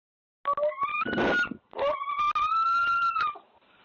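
Pet pig squealing at the front door to be let back inside: two long, high squeals, the second longer, each rising slightly in pitch. Heard through a video doorbell's microphone.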